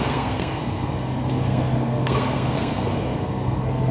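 Badminton rackets striking shuttlecocks, a handful of sharp hits from the games on the courts, the loudest a little past two seconds in, over a steady low hum in the hall.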